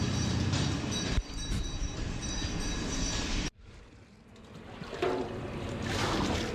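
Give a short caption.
Steady, loud rumbling background noise with scattered sharp clicks from green chillies being cut on an upright blade.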